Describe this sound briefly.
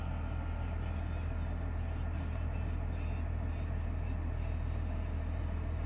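Tractor engine running steadily while pulling a disk harrow through a field, a constant low drone with no change in speed.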